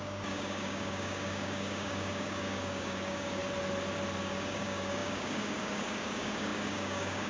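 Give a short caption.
Excavator engine running steadily under load with a steady whine over it as the bucket digs into clay soil.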